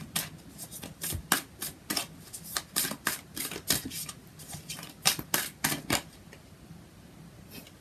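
A deck of oracle cards being shuffled overhand by hand: a run of quick, soft card flicks and taps, about two to three a second, that dies away about two-thirds of the way through.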